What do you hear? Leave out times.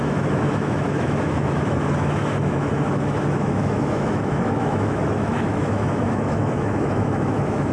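Plastic film washing line running: a steady machinery drone with a low motor hum.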